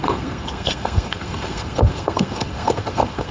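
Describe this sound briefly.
Irregular small clicks, taps and rubbing of a hand screwdriver driving a small screw into the plastic seat trim panel.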